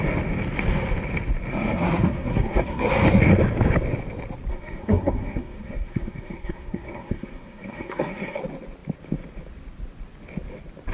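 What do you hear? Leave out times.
Gusty wind buffeting the microphone.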